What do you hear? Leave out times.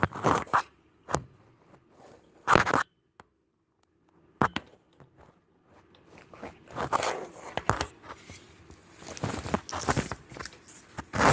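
Handling noise on a phone's microphone: fingers rubbing, scraping and knocking against the phone in irregular crunchy bursts.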